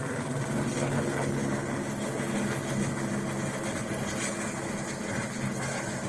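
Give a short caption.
Helicopter flying overhead with an underslung load on a long line.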